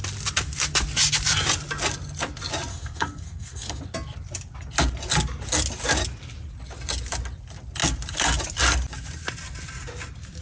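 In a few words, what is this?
knife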